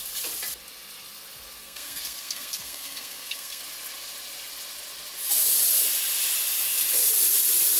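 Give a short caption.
Food sizzling in hot oil in a frying pan.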